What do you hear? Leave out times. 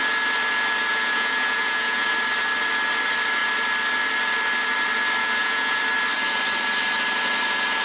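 A workshop machine running steadily, with a high whine over a hiss. It is apparently at work making a replacement switch cap for the boom box.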